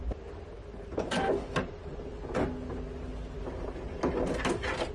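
Small clicks and handling noises as hands thread the upper thread and needle of a Brother Skitch embroidery machine, with one sharp click about two and a half seconds in.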